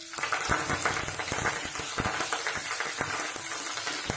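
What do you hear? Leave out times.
Fresh curry leaves hitting hot tempering oil with mustard seeds, cumin and green chillies in a kadhai.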